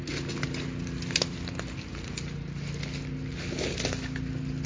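Footsteps crunching through dry leaf litter and twigs on the forest floor, an irregular series of crackles, over a steady low hum.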